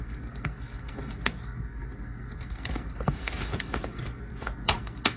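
Newspaper pages crinkling and rustling as they are held and shifted, with scattered sharp paper crackles, the loudest a little before the end.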